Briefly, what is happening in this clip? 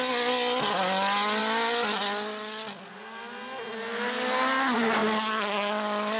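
Toyota Yaris WRC rally cars' turbocharged four-cylinder engines at full throttle, revving up through the gears and dropping at each shift or lift over several passes, with a few short crackles.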